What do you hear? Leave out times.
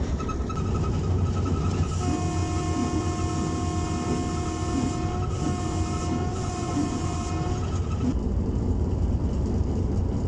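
Hitachi HBU-20 diesel-electric locomotive running, heard from its cab: a steady low engine and wheel rumble.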